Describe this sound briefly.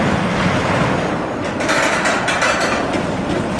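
E&F Miler Hi-Miler steel roller coaster train rumbling along its track.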